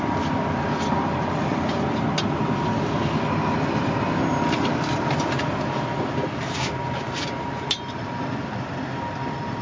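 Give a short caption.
Street-stall ambience: a steady background hum.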